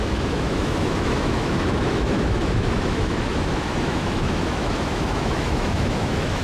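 Sea surf washing against the shore, a steady continuous noise.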